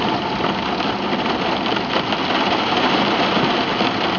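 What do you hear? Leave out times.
Steady rain pattering on a car's roof and windows, heard from inside the cabin.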